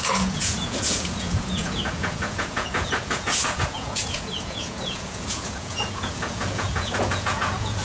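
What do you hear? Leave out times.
Chickens clucking and small birds chirping.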